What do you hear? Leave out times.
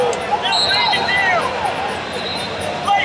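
Wrestling arena ambience: many voices of coaches and spectators shouting and talking across the hall, with several short, shrill referee whistle blasts.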